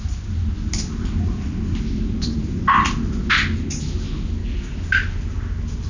This is a mix of audio I put together to create some cave ambiance. It features a low rumble and wind along with the echos of running and dripping water.